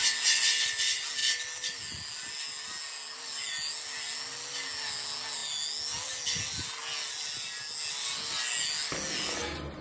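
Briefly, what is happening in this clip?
Metalworking on steel posts.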